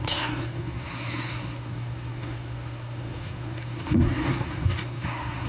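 Pencil drawing on a painted canvas on a tabletop: faint scratching and a few light ticks, with one louder thump about three and a half seconds in.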